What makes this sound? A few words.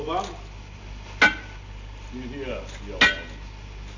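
hammer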